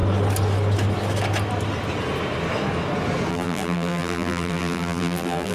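Light clicks and taps of hand tools against an amplifier's metal chassis, over a steady background noise and a low hum that fades out about one and a half seconds in.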